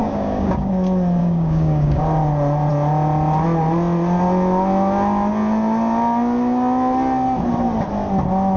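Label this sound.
race car engine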